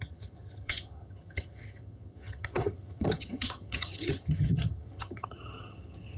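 Plastic wrapping being torn open and crinkled by hand as a shrink-wrapped game component is unpacked: scattered sharp crackles and clicks, with a denser crinkling stretch about three and a half seconds in.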